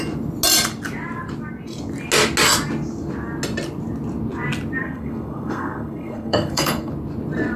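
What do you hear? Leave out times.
Metal cutlery clinking against a plate: several short, sharp clinks spread out.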